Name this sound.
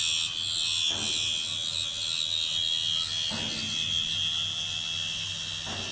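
CNC router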